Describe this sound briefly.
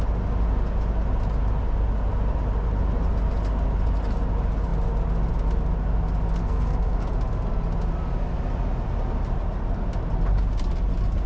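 Steady drone of a MAN TGX 18.440 semi-truck's diesel engine, with tyre and road noise, heard while the truck is driving.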